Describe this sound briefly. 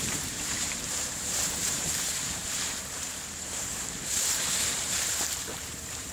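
Wind buffeting the microphone in gusts over the wash of sea water, with a faint low steady drone underneath.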